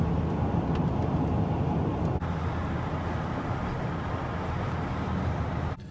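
Steady engine and road noise heard from inside a vehicle's cab while it drives at highway speed.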